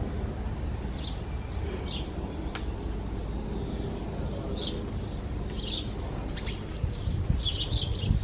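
Garden birds chirping in short scattered calls, more often near the end, over a steady low outdoor rumble.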